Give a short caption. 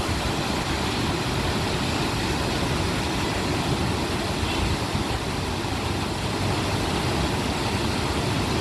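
Water gushing through the arched sluice openings of a bridge into a river: a steady, unbroken rush of turbulent white water.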